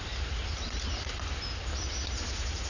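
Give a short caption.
A few sharp snaps and clicks as ripe rose hips are picked by hand off the thorny stems of a wild rose bush.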